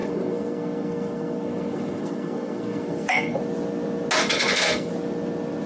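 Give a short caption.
Kitchen handling sounds over a steady hum.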